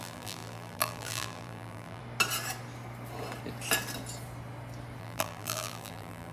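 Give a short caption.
Metal spatula scraping and clinking in a stainless steel frying pan as the toasted pizza pandesal are lifted out.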